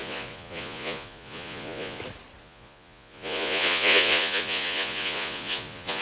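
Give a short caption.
Rustling and handling noise as a paper sign is held up, turned round and lowered. It comes in two stretches.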